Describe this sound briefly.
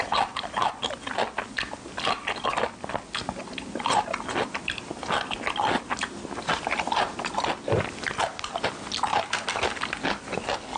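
Close-miked, continuous chewing of spicy whelk and somen noodle salad (golbaengi somyeon muchim). The bites are wet and crunchy, with many small clicks and smacks one after another.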